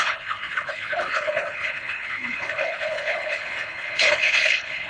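Battery-powered toy bullet train running on plastic track: a steady motor whir with a light rattle of its wheels. About four seconds in come two sharp plastic clacks as a cat paws at the train.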